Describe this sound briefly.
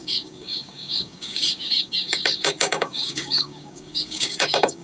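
Quick runs of sharp taps from a mason's hammer striking fired clay bricks as they are set and trimmed.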